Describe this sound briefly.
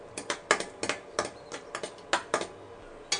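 Metal spoon clinking and scraping against a stainless steel kadai as cashews and raisins are stirred in ghee.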